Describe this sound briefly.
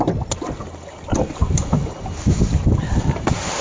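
Water lapping against an aluminium boat hull, with wind on the microphone and a few sharp knocks on the boat.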